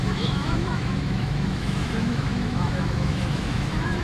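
Seaside ambience: a steady low rumble with faint voices of people talking in the distance.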